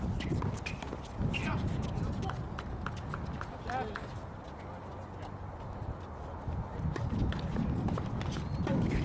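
Between points on an outdoor hard tennis court: footsteps and scattered sharp knocks of tennis balls and shoes on the court surface, with indistinct voices.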